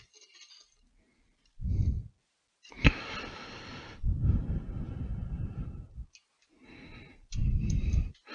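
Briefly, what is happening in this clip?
Irregular scrapes and clicks of small metal captive T-nuts being dropped into an aluminium extrusion track and turned into place by hand with a small tool. The sounds come as separate short bursts.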